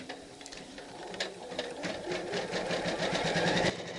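Janome Memory Craft 500E embroidery machine running, its needle stitching a border around the design on felt at a fast, even rhythm. It grows louder over the first few seconds and drops abruptly to a quieter level near the end.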